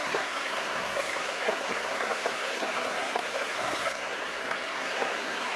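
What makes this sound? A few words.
boiling liquid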